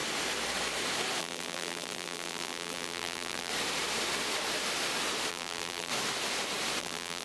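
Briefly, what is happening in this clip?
Muddy floodwater pouring over a concrete wall in a steady, loud rush.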